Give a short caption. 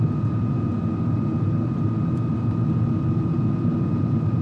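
Boeing 777-200 cabin noise during the climb after take-off: a steady, loud rumble of jet engines and airflow heard from inside the cabin.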